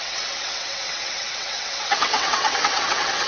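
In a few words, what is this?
steam locomotive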